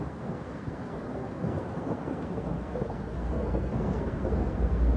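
A low, thunder-like rumble swelling up from about two and a half seconds in, over a steady rushing noise.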